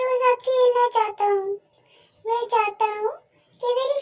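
A high, child-like voice singing in short held phrases, with brief pauses between them.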